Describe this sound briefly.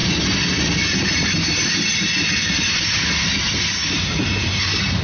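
Diesel freight train passing.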